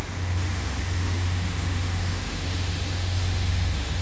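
Steady low drone of a running engine, an even hum with a fast regular pulse and no change in pitch.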